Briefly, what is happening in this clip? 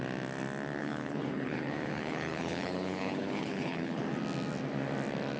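Several Yamaha underbone racing motorcycles revving hard, their engine notes rising and falling and overlapping as the bikes shift and pass.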